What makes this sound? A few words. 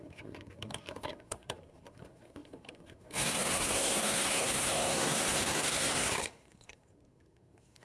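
power tool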